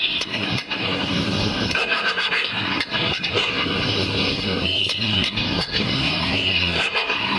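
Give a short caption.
Busy street traffic.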